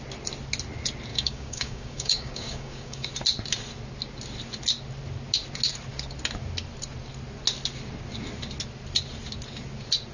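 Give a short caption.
Small, sharp metallic clicks at irregular intervals as a key is worked in a Nissan 300ZX (Z31) ignition lock barrel test-fitted in a replacement lock cylinder housing and turned by hand.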